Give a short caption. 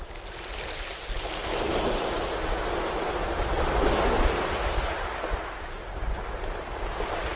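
Ocean surf breaking and washing in over a rocky shore.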